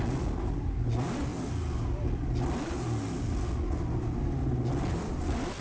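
Car engine revved repeatedly in place, about three rev bursts that rise and fall in pitch.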